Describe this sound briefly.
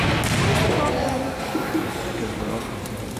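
A basketball bounced a few times on a hardwood gym floor, with spectators talking in the background.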